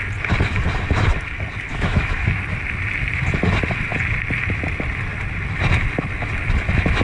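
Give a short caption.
Giant Anthem full-suspension mountain bike riding dry dirt singletrack: tyres rolling over dirt and leaf litter, with irregular knocks and rattles from the bike over bumps and a steady high hiss under it.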